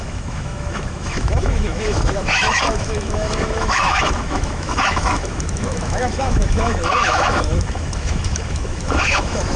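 Wind rumbling on the microphone, with small waves slapping against the plastic kayak hull a few times at irregular moments.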